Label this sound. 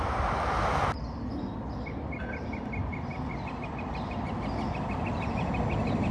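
jet airliner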